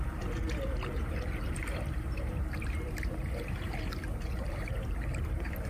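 Lake water lapping and splashing at the shoreline, with a steady low rumble underneath.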